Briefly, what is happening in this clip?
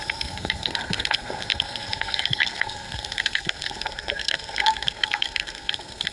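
Underwater sound through an action camera's housing: water gurgling and sloshing around it.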